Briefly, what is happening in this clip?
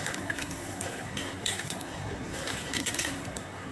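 Scattered small clicks and rattles of a projector's power supply board and its wiring being handled and pulled free, over a steady low hum.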